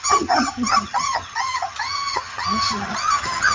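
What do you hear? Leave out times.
Young puppies whimpering and whining.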